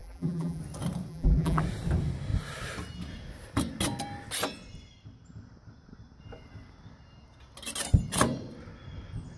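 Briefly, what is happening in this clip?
Doors and latches of a steel horse trailer being handled as they are opened: scattered knocks and clanks.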